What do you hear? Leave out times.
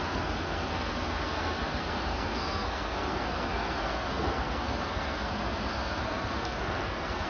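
Steady outdoor rumble, like road traffic.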